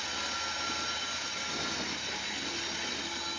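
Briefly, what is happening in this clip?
Union Pacific freight train's diesel locomotives rolling past through a tight curve, with a steady rumble and the wheels squealing against the rail in thin high ringing tones.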